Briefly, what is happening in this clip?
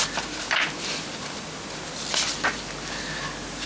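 Pages of a paperback art book being turned by hand: a few short paper flicks and rustles.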